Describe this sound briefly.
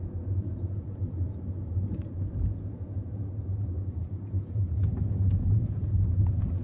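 Car driving, heard from inside the cabin: a steady engine and tyre rumble.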